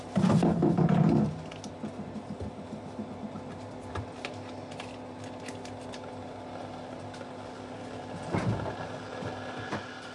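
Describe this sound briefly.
Kitchen handling noises: irregular clicks and knocks over a faint steady hum.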